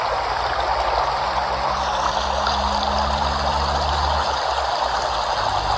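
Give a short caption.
Rushing water flowing steadily, an even unbroken wash of sound with a low rumble underneath.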